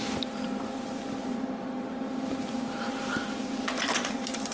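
A steady machine hum, with a short knock at the very start and a few clicks about four seconds in.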